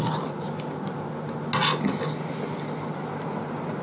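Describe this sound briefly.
Cutlery against a plate.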